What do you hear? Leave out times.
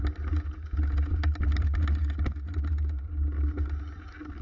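Mountain bike descending a dirt singletrack at speed: heavy wind rumble on the camera microphone over tyre noise on dirt, with the bike rattling and clattering over bumps.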